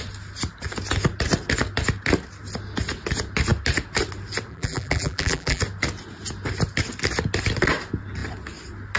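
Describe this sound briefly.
A tarot deck being shuffled by hand and cards laid onto a wooden table.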